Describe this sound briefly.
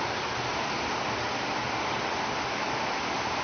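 Heavy rain pouring down steadily as a dense, even hiss.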